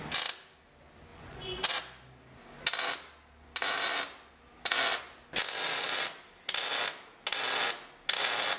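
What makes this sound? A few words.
welder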